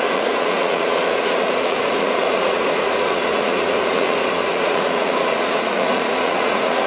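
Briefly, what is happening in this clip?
Steady, loud electric-motor whine of a radio-controlled hydraulic Liebherr 956 excavator model's hydraulic pump as it digs, mixed with the motors of other RC construction models.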